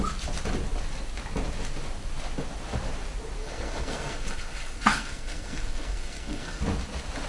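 Cavachon puppies scuffling and padding about on artificial grass as they play, a patter of small soft knocks and rustles, with one short high squeak about four and a half seconds in.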